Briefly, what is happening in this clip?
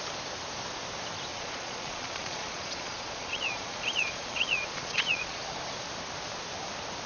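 A bird calling: two runs of four quick, rising-and-falling whistled notes.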